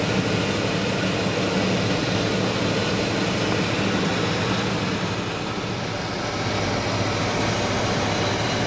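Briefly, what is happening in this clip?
Steady drone of a Cessna P210 Silver Eagle's turboprop engine and propeller heard inside the cockpit in flight.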